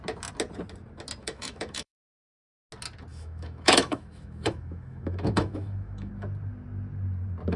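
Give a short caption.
Scattered metallic clicks and clinks of a new hood hinge and its bolts being handled and fitted by hand on a Ford Mustang's hinge mount.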